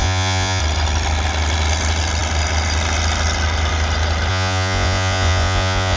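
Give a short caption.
Caterpillar D6 crawler tractor's engine running steadily under load as it pulls a plow, a loud, deep, even drone.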